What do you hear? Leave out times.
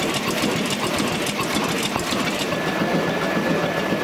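1934 Holeby four-cylinder, 240-horsepower stationary diesel engine running steadily at idle, its exposed rocker-arm valve gear clattering with a fast, even ticking.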